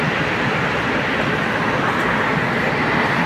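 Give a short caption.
Steady hum and noise of a ChS7 electric locomotive standing at the head of a passenger train.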